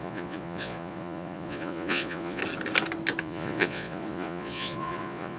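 Irregular light clicks and rattles of a power window regulator's metal rails, cable and fittings being handled and worked by hand.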